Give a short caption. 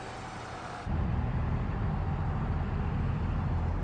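A heavy vehicle's engine running.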